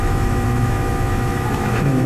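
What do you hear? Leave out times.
Steady electrical mains hum on the recording, with several faint steady tones layered over it.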